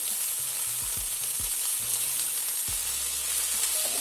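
Mushrooms, green peas and green beans sizzling in oil in a frying pan: a steady frying hiss.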